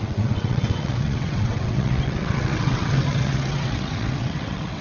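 Steady low rumble of street traffic, motor vehicles running past.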